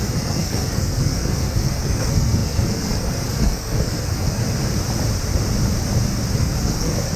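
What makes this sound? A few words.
waterfall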